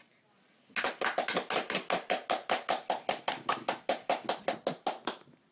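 One person clapping rapidly, about six claps a second, starting about a second in and lasting about four seconds.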